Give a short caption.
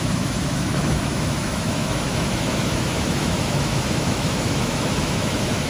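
Water pouring over the crest of a long, low river dam and churning below it: a steady, even rush.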